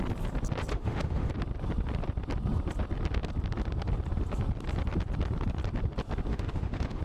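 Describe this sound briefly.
Wind buffeting the microphone of a moving motorcycle, a loud, ragged rumble, with the bike's running noise beneath it.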